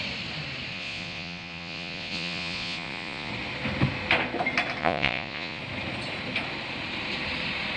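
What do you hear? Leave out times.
Automated side-loader garbage truck with its diesel engine running as it pulls up to the kerb.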